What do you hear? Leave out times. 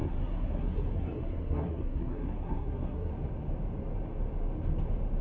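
Passenger train running along the line, heard from inside the carriage.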